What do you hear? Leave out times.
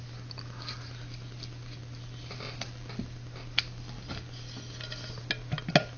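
Scattered small metallic clicks and taps of a wrench and fittings being worked on a tractor's hydraulic pump.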